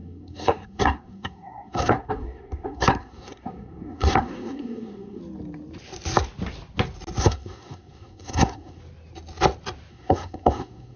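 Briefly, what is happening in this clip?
Large kitchen knife chopping an onion on a wooden cutting board.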